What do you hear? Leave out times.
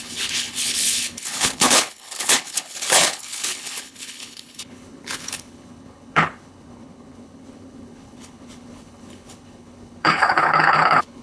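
Paper towel rubbing over a wooden cutting board and a clear plastic sandwich-wrap sheet crinkling as it is handled, in short rustling bursts.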